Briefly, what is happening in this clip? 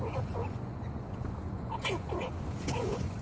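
Fox squirrels calling.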